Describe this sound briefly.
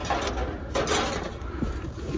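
Loose metal parts clinking and jangling against each other as they are picked up and handled, with a few sharp clinks and a short rustle of packaging.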